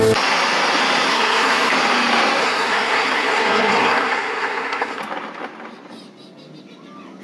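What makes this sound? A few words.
table saw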